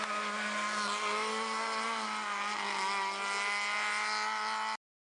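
Race car engine revving hard under acceleration, its pitch climbing with a short dip about halfway through; the sound cuts off abruptly about five seconds in.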